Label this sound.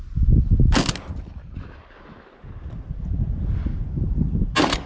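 crack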